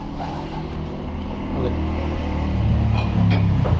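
A motor vehicle's engine running nearby, growing louder about three seconds in and then dropping away abruptly just before the end.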